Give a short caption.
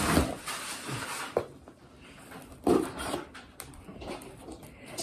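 Scissors scraping along and slitting the packing tape on a cardboard box, with the cardboard rustling.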